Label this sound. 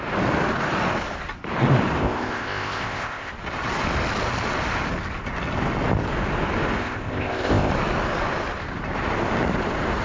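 skis on snow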